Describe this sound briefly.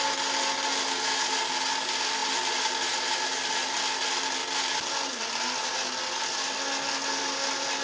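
Electric mixer grinder running steadily, grinding spinach leaves into a paste.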